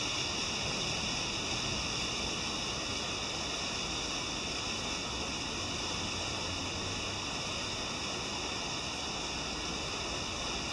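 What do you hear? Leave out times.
Steady rushing of a large river's flowing water, an even hiss and rumble without pauses.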